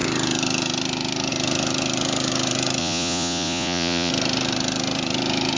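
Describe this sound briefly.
Tiger GT800 mini power tiller's 208 cc single-cylinder four-stroke OHV engine running steadily under load while pulling a plough blade through soil.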